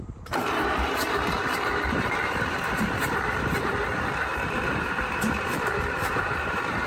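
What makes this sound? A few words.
engine starter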